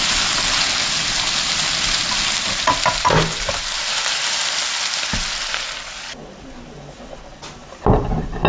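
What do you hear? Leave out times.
Lamb and green onion pieces sizzling steadily in a nonstick frying pan as they are stir-fried with chopsticks, with an occasional click of the chopsticks against the pan.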